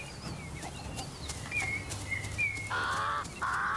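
Outdoor ambience with birds calling: thin whistled chirps that slide in pitch, over a steady low rumble. About three seconds in come two short, harsher, rasping calls.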